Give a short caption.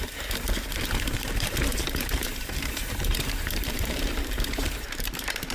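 Knolly Fugitive full-suspension mountain bike descending a dirt and rock trail: tyres rolling over roots and rock, with a dense stream of clicks, knocks and chain and frame rattle over a low buffeting rumble of wind on the mic.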